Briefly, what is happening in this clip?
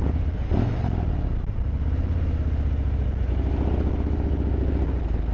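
2017 Harley-Davidson Road Glide Special's Milwaukee-Eight 107 V-twin engine running on the move, with wind and road noise.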